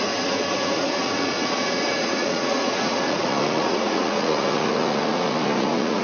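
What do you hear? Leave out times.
Twin-engine turboprop floatplane's engines and propellers heard inside the cockpit: a loud, steady drone of several tones.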